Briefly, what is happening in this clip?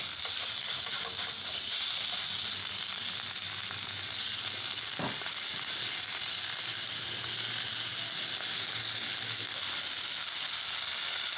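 Beef steak sizzling in a pan, frying in its own rendered fat with no oil added. A metal utensil clicks and scrapes against the pan as the meat is turned.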